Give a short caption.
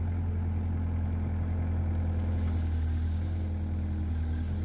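Mini excavator's diesel engine running steadily as the boom and bucket work.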